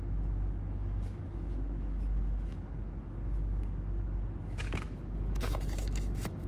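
Brief scraping and clicking of equipment being handled, clustered about five to six and a half seconds in, over a steady low hum.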